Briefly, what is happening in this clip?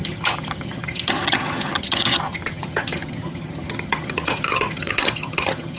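British Shorthair cat eating small dry chicken treats from a hand, chewing and crunching with irregular crisp crunches in clusters and pauses between.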